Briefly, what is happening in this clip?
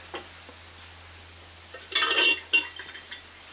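Ceramic pieces clinking and scraping as a stoneware insert is set into and shifted on a ceramic pet-fountain lid.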